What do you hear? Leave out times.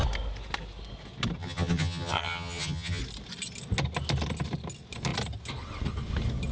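Car keys jangling and clicking again and again at the ignition, over a low steady rumble.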